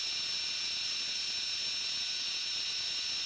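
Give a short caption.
Milling machine spindle running with an end mill in the cut, a steady high-pitched whine that starts abruptly and holds an even level.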